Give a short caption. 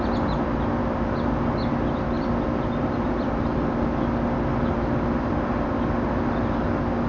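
Steady hum of a honey bee swarm clustered on a tree branch, with scattered short, high bird chirps over it.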